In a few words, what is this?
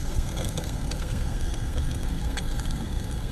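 frying meat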